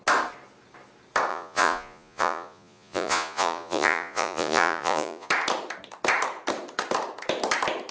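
A slow clap by a few people: single hand claps about a second apart, each echoing briefly, then from about three seconds in more hands join and the claps come quicker and overlap.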